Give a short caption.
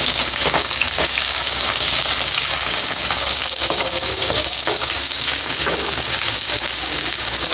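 Eggplant slices frying in shallow oil in a pan: a steady sizzle and crackle.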